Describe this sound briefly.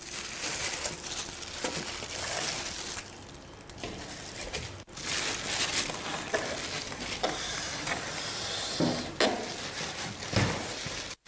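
Plastic wrap rustling and crinkling as it is pulled off a boxed stainless steel grill, with short squeaks of polystyrene foam packing blocks being worked loose and a few sharp knocks of the unit and packing against a steel table.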